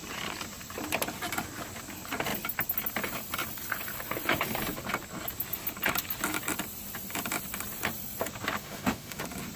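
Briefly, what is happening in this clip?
Plastic underhood fuse box being handled and lined up on its base: irregular light clicks, taps and rattles of hard plastic against plastic, with a few sharper knocks.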